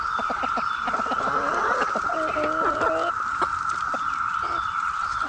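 Chickens clucking as they peck, with a run of clucks in the middle, over the steady high drone of a Brood X periodical cicada chorus.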